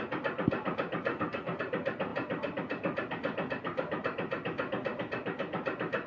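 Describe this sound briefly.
An engine running steadily at idle, a rapid, even pulse that does not change.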